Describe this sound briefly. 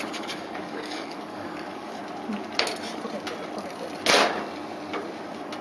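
A spatula scraping and knocking against a cast-iron skillet as a pancake is turned over, over a steady hiss. There are a few sharp knocks.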